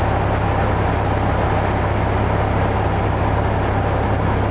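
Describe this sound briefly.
1972 Flxible New Look bus's Detroit Diesel 8V71 two-stroke V8 idling steadily, with the bus at a standstill, heard from inside the bus.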